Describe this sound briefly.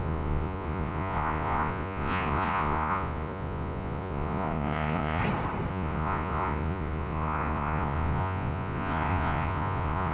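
Steady engine and road noise of a car driving, heard from inside the cabin.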